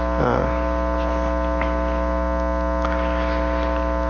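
Steady electrical mains hum, a low buzz with many evenly spaced overtones that hold unchanged.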